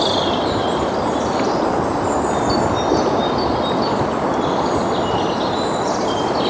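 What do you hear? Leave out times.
Woodland songbirds singing and calling, many short high chirps and trills overlapping, over a steady rushing background noise.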